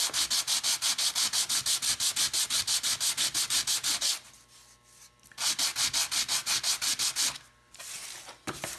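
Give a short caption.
Hand sanding: sandpaper wrapped on a small wooden block rubbed quickly back and forth over a thin piece of wood. It comes in several long runs of rapid strokes.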